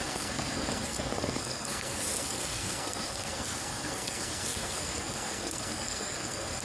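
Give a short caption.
Stream water running steadily, with a few small clicks and knocks over it and a faint steady high whine.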